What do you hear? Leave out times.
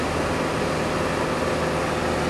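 Steady engine hum and road noise inside a moving Citroën car, with a few faint ticks.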